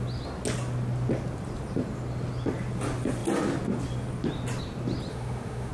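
Footsteps on a hard surface, about one and a half steps a second, with one louder scuffing step about two-thirds of the way through, over a steady low hum.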